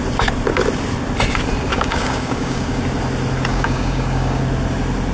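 Car running with a low steady drone of engine and road noise heard inside the cabin, with several sharp clicks and knocks in the first half and one more about three and a half seconds in.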